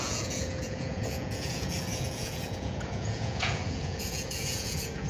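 Freight train of covered grain hopper cars rolling past, a steady low rumble of wheels on rail.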